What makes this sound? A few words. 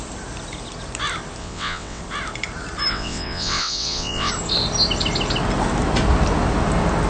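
fried food crunch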